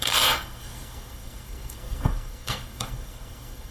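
Handling sounds on a wooden tabletop: a short rustle about a quarter of a second in, then a couple of faint light knocks as the crocheted work and small tools are moved about.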